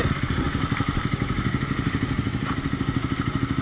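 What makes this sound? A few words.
motorcycle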